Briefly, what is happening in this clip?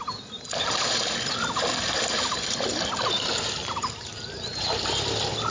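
Water splashing and sloshing as water buffaloes wallow in a muddy pond, rising in several surges, while a bird calls over and over in short wavering notes.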